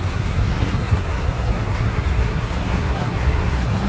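Steady low rumble of outdoor background noise, with no distinct single event.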